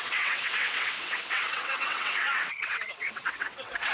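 Several young men laughing and whooping on a moving motorcycle, in short broken bursts, with wind rushing over the microphone.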